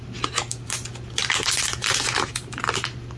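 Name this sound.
plastic wrapper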